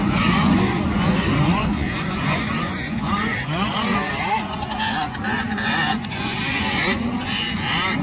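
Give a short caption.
A pack of small youth motocross bikes racing, several engines revving at once with their notes rising and falling and overlapping.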